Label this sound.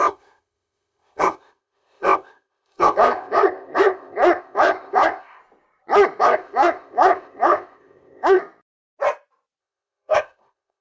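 dog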